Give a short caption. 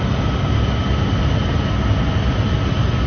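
Helicopter in flight heard from inside the cabin: a steady, deep rotor and engine rumble with a thin, high whine held over it.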